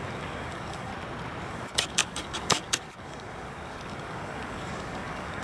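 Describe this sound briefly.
Steady wind and water noise over a choppy lake.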